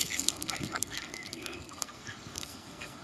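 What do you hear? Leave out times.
Ducks quacking now and then, over scattered clicks and rustling.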